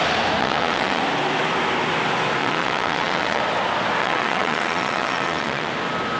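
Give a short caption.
Steady running of heavy site machinery.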